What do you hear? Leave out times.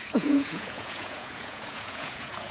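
Water splashing and sloshing around swimmers.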